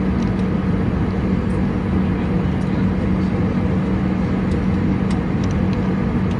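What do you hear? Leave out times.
Steady cabin noise of an Airbus A320 in flight, heard from a seat over the wing: the drone of the jet engines mixed with rushing airflow, with a steady low hum underneath. It holds level throughout.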